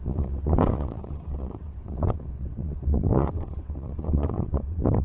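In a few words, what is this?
wind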